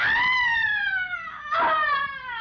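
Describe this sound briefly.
A person's blood-curdling shriek of frustration and anguish.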